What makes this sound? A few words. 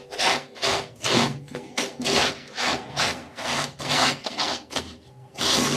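spatula stirring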